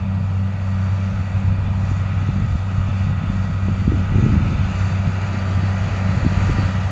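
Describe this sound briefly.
A John Deere combine harvester drives closer across the field.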